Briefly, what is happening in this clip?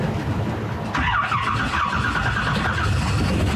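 Twin-turbocharged V8 jet boat engine running under way on the water.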